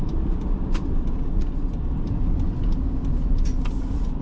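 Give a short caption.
Cargo van driving on a road, heard from inside the cab: a steady low road and engine rumble with scattered light clicks and rattles.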